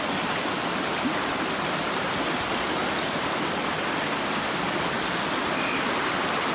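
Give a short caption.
Shallow, rocky stream running over stones and small riffles: a steady rush of flowing water.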